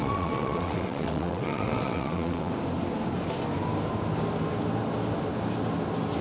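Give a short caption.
Mercedes-Benz Citaro G C2 articulated city bus standing with its engine idling steadily.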